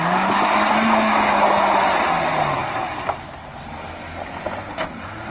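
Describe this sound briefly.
Suzuki Jimny 4x4 driving past close by on a loose dirt and gravel track.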